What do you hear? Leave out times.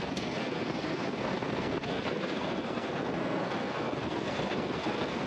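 Steady rush of wind over the camera microphone and road noise from a moving motorcycle.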